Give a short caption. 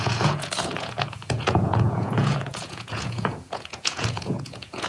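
Soap-soaked sponge squeezed and kneaded by hand in thick lather: wet squishing and crackling of foam, swelling and easing with each squeeze.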